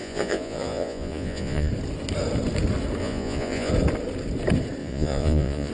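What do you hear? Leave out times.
Mountain bike riding over a dirt forest trail: a steady rumble of knobby tyres on the ground, with irregular clicks and clunks as the bike rattles over bumps.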